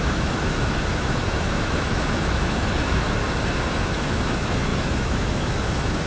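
Light rain falling steadily, an even soft hiss, with a high chirring above it that pulses in quick regular beats.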